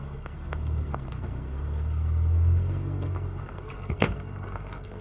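Ford Ranger Raptor pickup's engine running low and slow as it crawls over rocks, swelling about two seconds in and then fading as the truck moves off, with tyres crunching and small stones clicking. One sharp knock about four seconds in.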